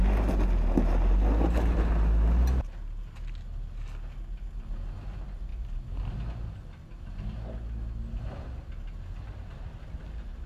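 Off-road vehicle engine running close by with a heavy low rumble, dropping suddenly about two and a half seconds in to a quieter, steady low engine rumble at idle.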